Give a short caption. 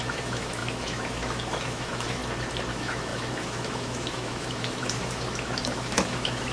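Deep-fried breaded pork cutlets sizzling in a commercial fryer's oil, over a steady low hum, with a few light clicks.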